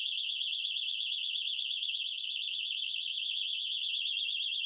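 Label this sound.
motion alarm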